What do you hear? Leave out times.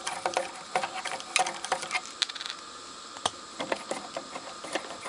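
Socket driver unscrewing the retaining nut of a quarter-inch headphone jack on a metal front panel: a run of irregular small metallic clicks and scrapes.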